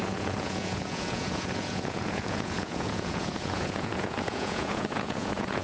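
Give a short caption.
DJI Phantom quadcopter's motors and propellers running steadily close to the onboard camera, a constant hum with several whining tones above it, over some wind noise.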